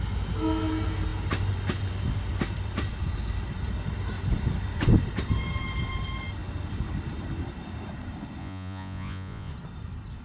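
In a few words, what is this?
train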